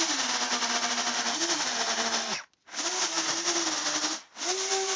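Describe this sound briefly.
Makita chainsaw running at speed as it carves into a fig trunk, its pitch wavering and sagging as the chain bites into the wood.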